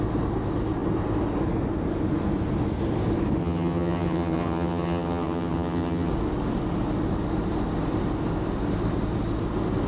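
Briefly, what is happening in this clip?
The ferry Félix-Antoine-Savard's engines running under way, an even, unchanging drone with a steady hum beneath it.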